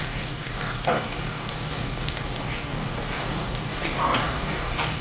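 Thin-sliced pork belly sizzling steadily on a hot cast-iron pot-lid griddle, with a few light clicks of metal tongs on the pan as slices are laid down.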